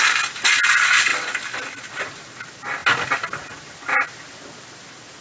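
Trading cards and torn foil pack wrappers rustling and sliding as they are handled on a table, a couple of seconds of rustling followed by a few shorter rustles and one light click.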